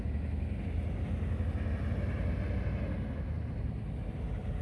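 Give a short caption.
Military Humvee's V8 diesel engine running, its pitch rising and falling a little.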